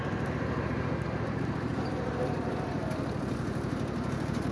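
Garden tractor's small engine running steadily with a fast even beat while driving along and towing a wagon.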